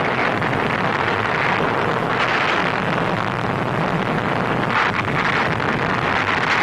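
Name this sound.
explosion roar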